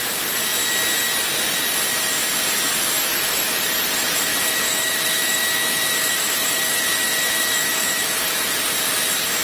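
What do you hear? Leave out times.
Handmade turbojet engine with a 135 mm compressor running steadily at constant speed: a loud, even rush of exhaust with several steady high-pitched whines over it.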